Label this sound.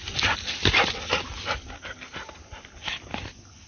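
dog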